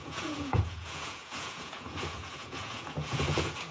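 Rummaging and handling things, with soft rustling and one sharp knock less than a second in.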